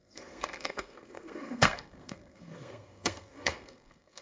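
Sticky protective plastic film being picked at and peeled off a monitor light bar's plastic mount, giving several sharp clicks and ticks, the loudest about two seconds in.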